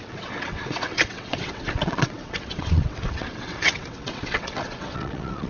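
Footsteps of hikers walking on a rocky granite trail: irregular taps and scuffs of shoes on stone over a low outdoor hiss.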